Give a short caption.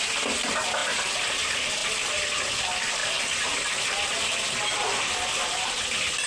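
Catfish deep-frying in hot oil in a lidded wok.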